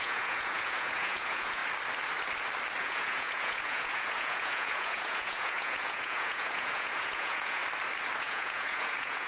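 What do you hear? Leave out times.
Concert audience applauding.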